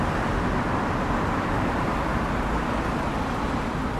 Shaftesbury Square
I learned that they call this junction the “Golden Mile” due to the amount of the surrounding working-class areas, connection to main streets, and the percentage of restaurants or pubs connected to it. Perhaps this is why it felt uneasy when I began the recordings in March and there was no one around because everyone was told to be home and this area would usually have a larger number of the population surrounding or walking about. Returning to this spot after all these months felt like almost nothing had happened, that we just skipped 6-months of lockdown and everyone returned to what they were doing before that. Traffic, people, restaurants, pubs, they were all there and functioning again. I could not tell in this particular moment that anything had happened to Belfast.
Northern Ireland, United Kingdom, August 2020